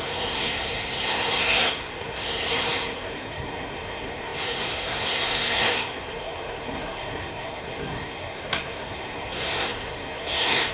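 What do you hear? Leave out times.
Chisel cutting a spinning wood spindle on a lathe in repeated passes: a hissing scrape that comes and goes.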